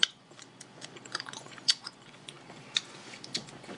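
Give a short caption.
Close-miked chewing of raw honeycomb: a scatter of small wet clicks and smacks from the mouth.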